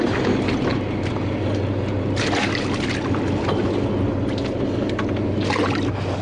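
Charter fishing boat's engine running with a steady low hum, under water sloshing and a few short knocks and splashes as rockfish are handled over a tub of water on deck.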